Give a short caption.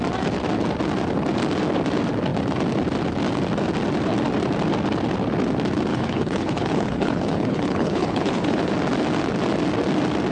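Aerial fireworks barrage: many shells bursting over one another, merged into one steady, loud rumble with no single bang standing out.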